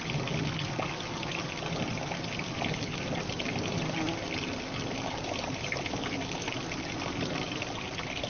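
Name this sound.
bumblebee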